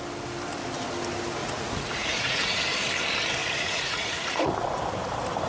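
Water rushing and swirling down through a hyperbolic vortex funnel, a steady rush that slowly grows louder, with a brighter hiss through the middle.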